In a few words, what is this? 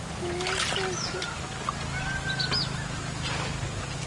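water splashing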